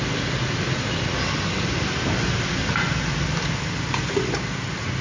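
A steady low mechanical rumble, with a few light clicks in the second half.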